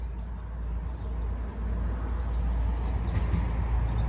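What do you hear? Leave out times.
Small birds chirping over a steady low rumble.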